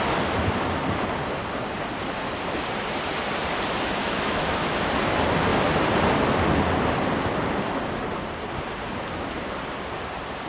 Waterfront Park at night, Sound of the waves
Zoom H2n MS+XY